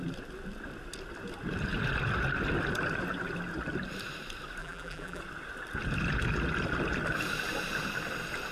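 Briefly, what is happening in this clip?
Underwater breathing through a scuba regulator.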